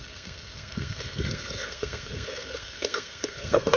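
Masala of spices, tomato and green chilli frying in mustard oil in a metal wok, with a steady sizzle. From about three seconds in, a flat metal spatula stirs it, scraping and clacking against the pan.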